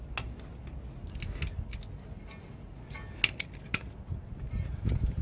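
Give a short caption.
A flat steel bar clinking and scraping against a brake caliper and pad as it is fitted in to push the caliper piston back, with scattered sharp metal clicks.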